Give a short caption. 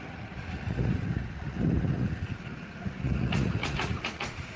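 Nails being driven into roof shingles.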